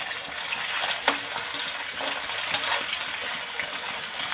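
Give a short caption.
Potato slices sizzling as they fry in hot mustard oil in a kadhai. A metal slotted spoon stirs them, clinking and scraping against the pan now and then.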